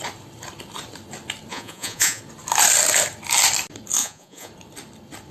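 Close mouth sounds of someone biting into and chewing a water-filled panipuri (puchka): the crisp fried shell crunches loudly a little before halfway, in a short cluster of cracks, with small wet chewing clicks around it.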